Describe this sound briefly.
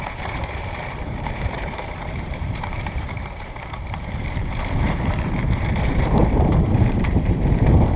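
Wind rumbling on the microphone of a moving camera, mixed with the noise of tyres rolling over a gravel dirt road.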